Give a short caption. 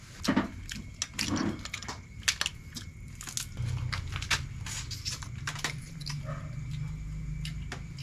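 Cooked crab shell being snipped and cracked with small scissors: a run of sharp clicks, snaps and crunches.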